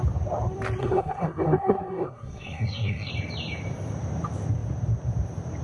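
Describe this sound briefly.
Woodland ambience.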